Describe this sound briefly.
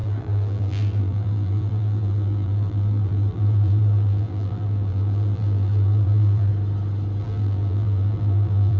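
LG Di1 MR lift heard from inside the car.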